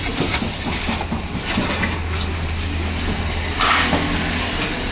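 Concrete mixer machine running with a steady low hum, with two short, loud rushes of scraping noise about three and a half and five seconds in.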